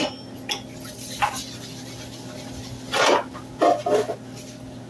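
Light knocks and clatter of a metal loaf pan being handled and lifted off a wooden countertop: a couple of small taps, then two louder knocks about three and four seconds in, the second with a brief metallic ring. A faint steady hum runs underneath.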